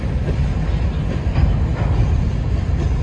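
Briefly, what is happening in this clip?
Loaded steel covered hopper cars of a freight train rolling past, their wheels on the rails making a steady low rumble.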